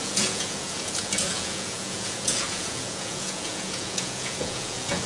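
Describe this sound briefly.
Dough rounds of zeera papri deep-frying in hot ghee in a steel karahi, a steady sizzle. A wire spider strainer stirring them clinks sharply against the pan several times.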